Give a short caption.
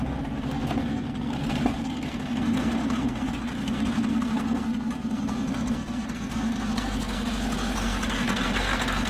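Jagdpanther tank destroyer's engine running steadily as the tank drives on its steel tracks, with track clatter over the engine note.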